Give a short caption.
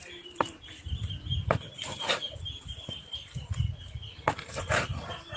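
Cleaver chopping raw chicken on a wooden chopping block.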